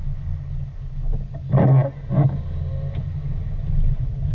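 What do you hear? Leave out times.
A car driving on a wet, slushy road, heard from inside the cabin: a steady low rumble of engine and tyres, with a few short knocks at uneven intervals.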